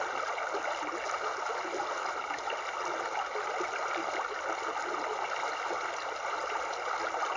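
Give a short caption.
Shallow river running steadily over rocks and stones, a continuous rush of water.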